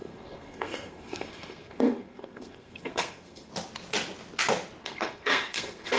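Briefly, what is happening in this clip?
Dishes and tableware knocking and clinking at a meal.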